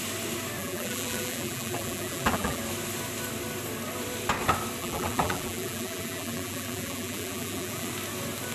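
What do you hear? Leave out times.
Cubed zucchini sizzling as it fries in a pan, a steady hiss, with a few sharp knocks scattered through it.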